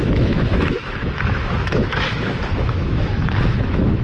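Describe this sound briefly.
Wind rushing over a helmet-mounted action camera as the skater moves, with skate blades scraping the ice and a few sharp clicks of sticks and puck during ice hockey play.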